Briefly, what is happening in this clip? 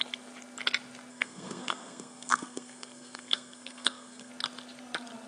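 Close-up mouth sounds of a man eating spaghetti in tomato sauce: chewing and biting, with many small clicks and smacks and the fork clicking on the plate, over a steady hum.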